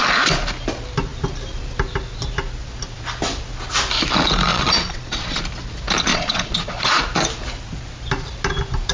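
Hand tools being rummaged through to pick out a pin punch: scattered light clicks and rubbing scrapes in short, irregular spells.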